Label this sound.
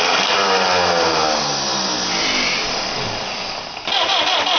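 starter motor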